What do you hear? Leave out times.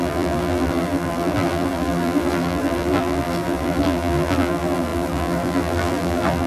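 JCB backhoe loader's diesel engine running steadily under load while it digs, with a few sharp knocks now and then.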